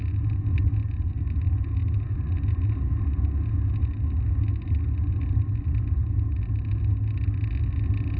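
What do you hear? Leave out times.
Steady low wind buffeting on the microphone of an action camera carried by a cyclist riding along a paved path.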